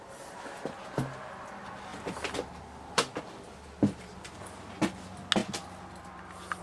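Footsteps on a floor littered with broken plaster and debris: irregular sharp crunches and knocks, over a steady low hum.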